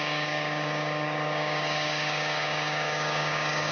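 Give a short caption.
Single-engine floatplane's propeller and engine running at full power on its takeoff run across the water.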